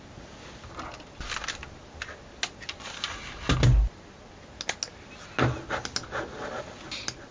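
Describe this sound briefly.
Computer keyboard keys clicking in irregular runs, as in typing.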